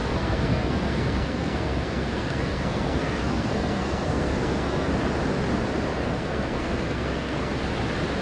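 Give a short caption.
Steady wash of ocean surf, with wind rumbling on the microphone.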